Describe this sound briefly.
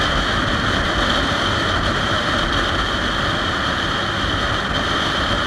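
Cruiser motorcycle cruising at a steady speed, heard from a handlebar-mounted camera: a low engine drone under constant wind rush on the microphone.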